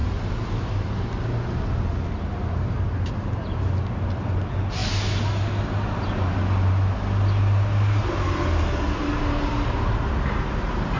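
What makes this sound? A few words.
traffic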